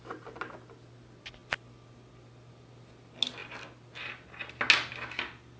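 Handling noise from jumper wires and a USB cable being moved and plugged in on a wooden table: scattered short clicks and scrapes, the loudest about four and a half seconds in, over a faint steady low hum.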